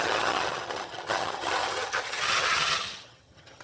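Smarties, small sugar-coated chocolate sweets, being tipped from one plastic plate onto another: a rapid clattering rattle of the candies on the plastic that stops about three seconds in.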